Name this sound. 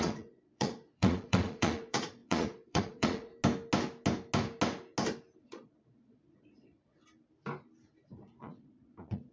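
hand tool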